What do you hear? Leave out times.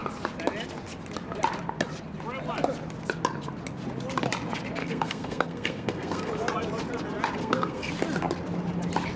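Pickleball paddles striking the plastic ball: sharp pops, irregular and frequent, from the rally on this court and from play on neighbouring courts, over a background of distant voices.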